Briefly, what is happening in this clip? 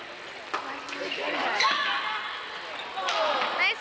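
Basketball game sounds.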